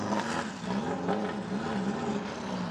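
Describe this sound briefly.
Toyota Tom's 83C replica race car's engine revving up and dropping back again and again as the car weaves through a cone course, its pitch rising and falling in quick arcs.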